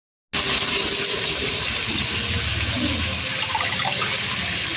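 Leafy greens and sliced onions sizzling in hot oil in a steel kadai: a steady frying hiss that starts abruptly about half a second in.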